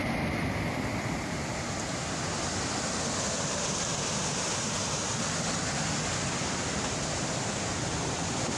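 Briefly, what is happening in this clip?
Waterfall on a mountain stream in high water: turbid water rushing and foaming down cascades of layered rock, a steady full rushing sound.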